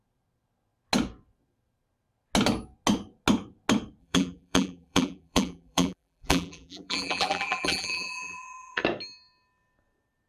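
Hammer blows on a steel pickle fork wedged between a steering-shaft coupler and the steering gearbox, driving the rusted, stuck joint apart: two single strikes, then a fast run of about a dozen blows, two to three a second. Near the end comes a stretch of metallic clanging and ringing, then one last strike.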